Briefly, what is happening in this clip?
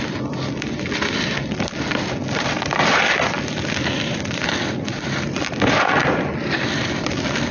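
Dry dirt lumps being crushed and crumbled by hand in a plastic tub.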